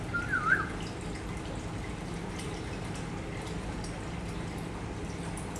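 Steady trickling and dripping of aquarium water over a low hum. About half a second in there is a brief wavering squeak.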